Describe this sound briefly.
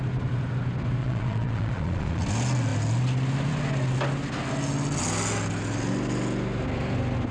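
Refuse packer truck's engine running steadily.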